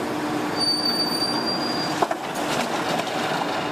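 Hydraulic bin lifter of a rear-loading garbage truck raising and tipping a wheeled bin, a steady mechanical whine with a thin high squeal about a second in. A single knock just after two seconds.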